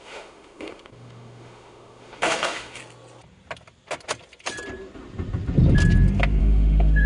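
Keys jangling and a few clicks, then a car engine starting about five and a half seconds in and running steadily, while a short high chime sounds three times.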